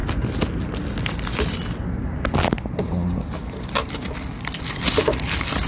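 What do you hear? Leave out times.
Plastic shrink wrap being picked at, torn and crinkled off a small cardboard box, with scattered sharp crackles and taps.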